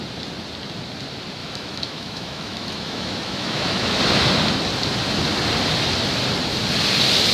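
Rough sea surf breaking against the rocks of a seawall. A steady rush of water swells into a louder crash about halfway through and again near the end.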